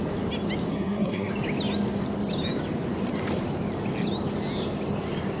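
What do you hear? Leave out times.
Wetland birds calling: a steady mix of short chirps and whistles.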